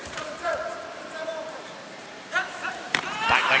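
Taekwondo bout in a sports hall: short shouts in the hall, then sharp smacks near the end as a kick is thrown.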